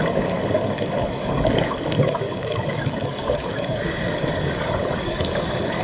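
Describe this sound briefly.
Scuba diving heard underwater.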